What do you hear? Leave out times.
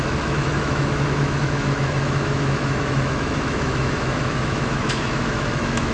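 Tractor engine idling steadily.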